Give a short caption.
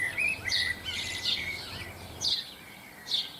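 Young European goldfinches calling at a seed feeder.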